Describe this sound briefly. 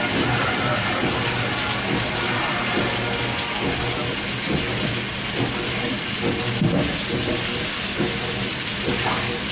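Butter sizzling in a hot pan, a steady hiss, with a few sharp knocks of cookware along the way.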